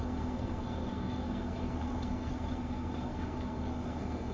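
Steady low electrical hum with faint, irregular light ticks over it.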